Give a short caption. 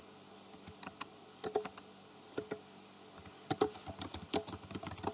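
Computer keyboard typing: quick keystroke clicks in irregular bursts with short pauses between them, over a faint steady hum.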